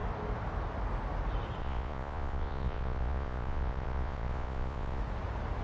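Steady low rumbling outdoor background noise, with no single sound standing out.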